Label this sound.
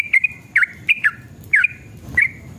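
bulbul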